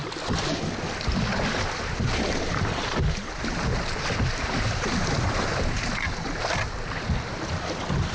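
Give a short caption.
Kayak moving through shallow riffles: water rushing and splashing around the hull.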